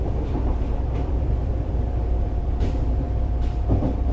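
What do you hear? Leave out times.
Fukuoka City Subway 1000N series electric train running on the Chikuhi Line, heard from inside the car: a steady low rumble of wheels on rail with a thin motor whine and a few sharp rail clicks.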